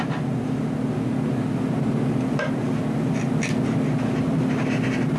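A steady low hum, with a hobby knife blade cutting and prying into a balsa wing trailing edge: three sharp clicks, about two and a half seconds in, a second later and near the end, with light scraping between.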